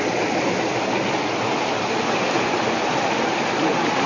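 Shallow, fast mountain river running over rocks and boulders: a steady rush of water.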